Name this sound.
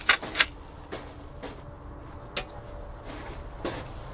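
control panel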